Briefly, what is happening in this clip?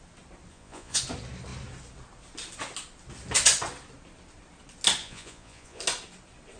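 Trading cards, hard plastic card cases and card boxes being handled and set down.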